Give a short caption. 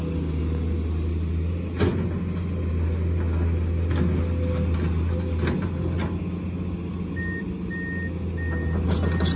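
Komatsu PC210 excavator's diesel engine running steadily while its bucket digs into dry dirt, with scattered knocks and scrapes of the bucket on soil and stones.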